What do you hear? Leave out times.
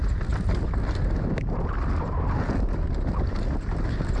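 Mountain bike rolling fast down a dirt trail: tyres running over dirt and loose stones, with sharp knocks and rattles from the bike over bumps, and wind rumbling on the microphone.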